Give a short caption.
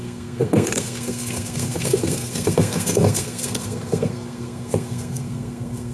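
Drone frame arm and screws being handled and fitted: scattered small taps and clicks.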